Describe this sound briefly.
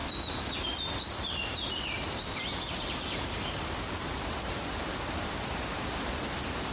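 Small songbirds singing three bursts of quick, high, twittering phrases over a faint, steady hiss of forest ambience.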